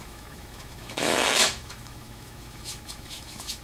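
A deck of plastic, narrow-index bridge-size J Design playing cards riffle-shuffled once: a short burr of cards about a second in that grows louder and stops sharply. A few faint clicks of the cards follow later.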